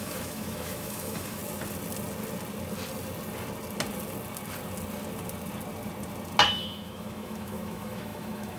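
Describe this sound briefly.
Eggplant omelettes sizzling steadily in oil in a frying pan, with a utensil pressing and turning them; a few sharp clacks of the utensil against the pan.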